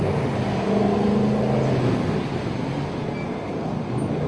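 Jet boat engine running hard across the water, its note dipping and rising as the boat speeds and turns.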